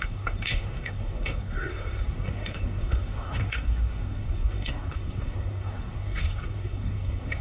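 Metal tool tips, hot tweezers and a soldering iron, clicking against an SMD MOSFET on a laptop motherboard as the tweezers try to grip and lift it while it will not come free: half a dozen faint, sharp clicks spread out over a low steady hum.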